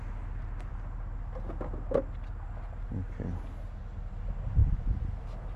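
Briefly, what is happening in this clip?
An old wooden sewing machine table being handled: its drawer pulled and scattered knocks and taps of wood, over a steady low hum.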